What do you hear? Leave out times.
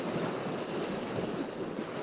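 Choppy sea waves washing against a concrete seawall, with wind buffeting the microphone.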